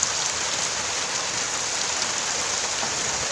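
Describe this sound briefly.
Heavy typhoon rain falling steadily, a dense patter of drops.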